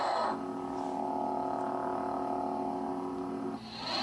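Hasbro Ultimate FX lightsaber sound board playing through the saber's speaker: a clash sound at the start that lasts about half a second, then the steady idle hum for about three seconds. Another burst of clash sound starts just before the end.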